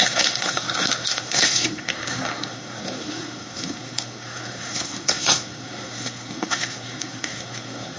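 Pokémon trading cards handled and flipped through by hand, giving faint rustles and small clicks as the cards slide over one another. The rustles are busiest in the first two seconds, with one sharper click about five and a half seconds in.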